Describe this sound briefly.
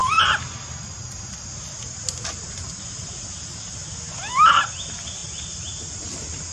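Baby macaque crying.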